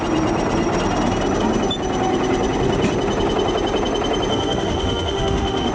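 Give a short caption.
Crawler bulldozer's diesel engine running close by, with a steady metallic rattle and a thin high whine over it.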